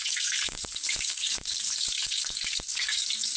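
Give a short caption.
Oil sizzling in a steel wok as sliced garlic fries in it: a steady hiss with many small crackling pops.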